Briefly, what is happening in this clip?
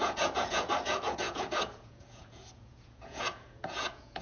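Hand file rasping across a rosewood plane tote handle, taking off a little more wood to blend the new horn into the web area.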